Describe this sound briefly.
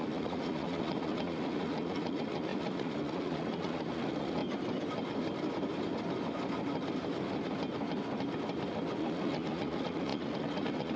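Caterpillar D6K bulldozer's diesel engine running.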